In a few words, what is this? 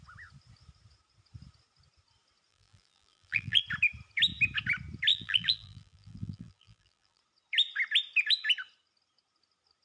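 bulbul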